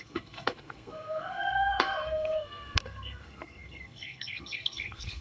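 A kitchen knife clicks and taps against a steel pot while chopping comb honey into small pieces. A rooster crows once in the background, a long call that falls slightly at the end, and small birds chirp near the end.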